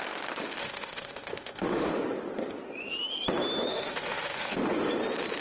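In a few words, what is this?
fireworks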